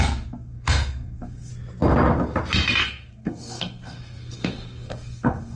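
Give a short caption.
A sledgehammer strikes steel about a dozen times at an uneven pace.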